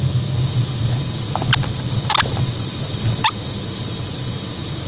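A few short, high-pitched squeaks, bunched between about a second and a half and three and a half seconds in, over a low steady hum.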